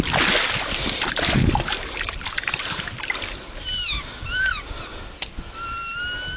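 A hooked northern pike splashing and thrashing in shallow water among rocks, loudest in the first two seconds. Then a bird gives a few short calls and one longer call near the end.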